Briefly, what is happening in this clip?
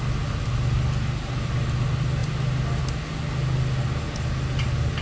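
Small metallic clicks and taps from an Allen key working the bolts of a bicycle disc-brake caliper. They come at scattered moments.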